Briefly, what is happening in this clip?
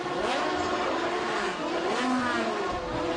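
Top Race V6 race car's V6 engine doing a burnout: held at high revs with the tyres spinning.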